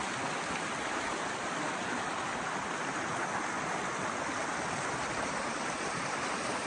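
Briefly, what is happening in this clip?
Shallow rocky mountain creek running over stones: a steady rush of water.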